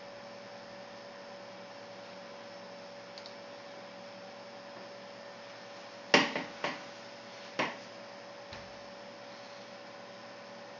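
Steady electrical hum with a constant tone. About six seconds in, a loud sharp knock is followed by two lighter knocks over the next second and a half.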